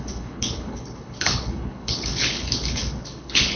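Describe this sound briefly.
Wet smacking and kissing sounds from monkeys' mouths against a person's face.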